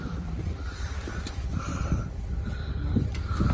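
Outdoor rumble of wind on the microphone, with footsteps scuffing through soft sand and a few light knocks, and a faint short high tone recurring about once a second.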